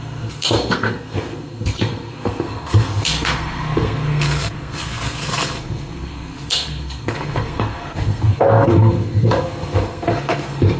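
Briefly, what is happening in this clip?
Kitchen scissors snipping chilli stems, with a plastic food container and paper towel being handled on a wooden board.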